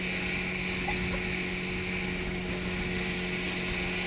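Banana boat being towed at speed: a steady, even engine drone from the towing motorboat over the rush of water spraying along the float.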